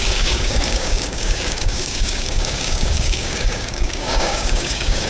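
Mountain bike rolling along a dirt trail: a steady hiss of tyres on the dirt, with frequent irregular low thumps as the bike jolts over bumps.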